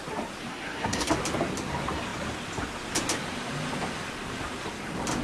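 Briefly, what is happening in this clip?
Inside the hull of a sailing yacht under sail at about 7.5 knots on a broad reach: a steady rush of water along the hull.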